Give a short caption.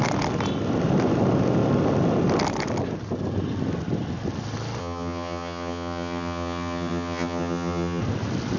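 Motorcycle ride heard from the saddle: the engine running steadily under wind rushing over the microphone, which swells and fades in several surges.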